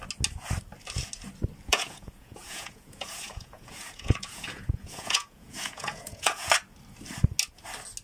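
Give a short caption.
Metal spoon stirring a dry mix of grated coconut and dry fruits in a large aluminium pot, with irregular scraping and clinks against the pot and rustling of the dry mix.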